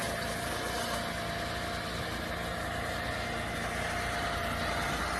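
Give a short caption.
Tube-Line TL50 inline bale wrapper running on its Honda gas engine while wrapping bales in plastic.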